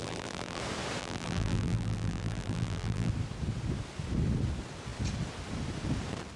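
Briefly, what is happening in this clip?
Wind blowing across a camcorder's built-in microphone.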